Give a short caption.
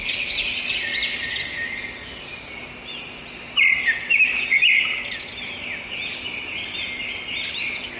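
Birds chirping and calling from the roadside forest.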